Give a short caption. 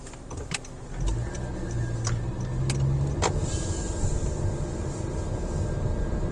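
Car engine and road noise heard from inside the cabin while driving.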